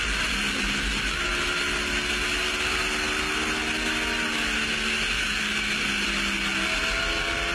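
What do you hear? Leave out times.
Sport bike engine heard from on board with heavy wind rush over the microphone. Its pitch climbs and drops again and again as the rider accelerates and eases off through the bends.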